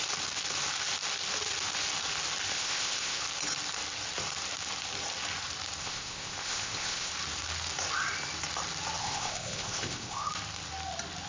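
Chopped onion sizzling and crackling in hot mustard oil in an iron kadhai, stirred with a steel ladle that clicks and scrapes against the pan: onion being fried for a tadka. The sizzle slowly dies down.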